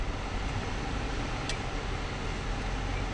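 Steady low rumble of engine and road noise inside the cabin of a moving 2006 Range Rover Sport Supercharged, with its supercharged V8. A light click comes about halfway through.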